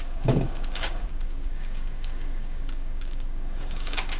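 Foil trading-card pack wrapper crinkling and crackling as it is torn open and the cards are slid out, in short sharp crackles with a cluster near the end. A soft low thump about half a second in.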